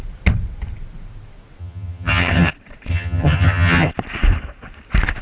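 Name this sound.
camera handling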